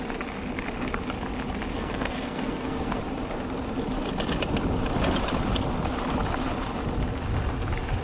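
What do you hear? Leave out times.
Wind rushing over the microphone of a mountain bike descending fast on a dirt road.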